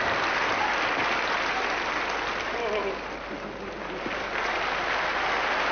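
Audience applauding, a steady clapping that eases briefly in the middle and picks up again.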